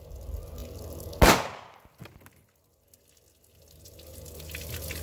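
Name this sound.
gunshot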